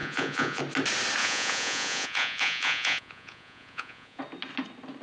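Soft-faced mallet tapping a workpiece held in a metal lathe's chuck: a quick run of five knocks, about a second of steady hiss, then another quick run of four knocks. Faint small metallic clicks follow near the end.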